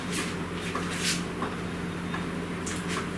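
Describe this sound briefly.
Scattered clicks and short rustles from someone settling in close to the microphone, over a steady low hum.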